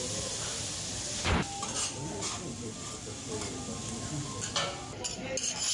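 Fried rice sizzling on a flat steel griddle while metal spatulas scrape and tap across the plate, with a sharp clack about a second in and a run of taps near the end.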